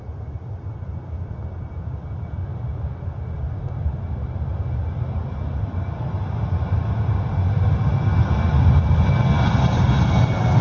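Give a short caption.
Boeing 737-800 jet engines running at high power as the airliner rolls along the runway.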